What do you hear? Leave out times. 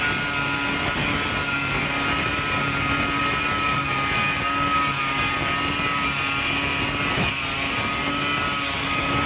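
Handheld angle grinder with a cutting disc running steadily under load as it cuts through a large floor tile: a loud, continuous motor whine over a harsh grinding hiss, starting abruptly at the outset.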